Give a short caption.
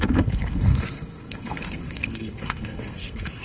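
Wind rumbling on the microphone aboard a small wooden boat, with scattered knocks and clatter as things are handled against the hull.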